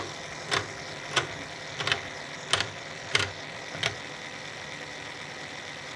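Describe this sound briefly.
Plastic Lego Technic gear train whirring as an electric motor turns it, with frequent sharp clicks and clacks of plastic gears and beams being pushed into place by hand.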